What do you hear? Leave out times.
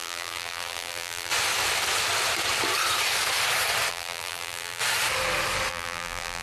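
Sponge gourd strips and quail stir-frying in a wok: a steady sizzle, with a metal spatula scraping and clinking against the pan a few times.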